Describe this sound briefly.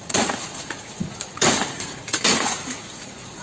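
Woody branches being chopped in brush.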